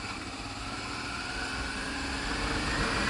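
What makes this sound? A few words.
motorcycle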